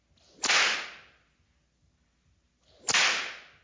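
Two sharp, whip-like cracks about two and a half seconds apart, each with a short swell just before it and a tail that fades quickly.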